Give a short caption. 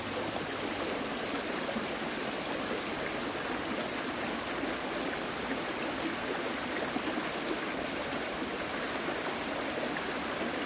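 Creek water running over shallow rapids: a steady, even rush.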